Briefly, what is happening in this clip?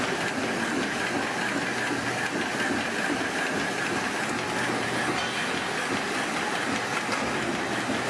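Dishwasher tablet press running at steady speed: a constant, loud mechanical clatter and hiss.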